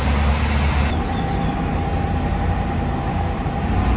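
Steady low road and engine rumble heard inside the cab of a moving pickup truck, with a slight shift in the noise about a second in.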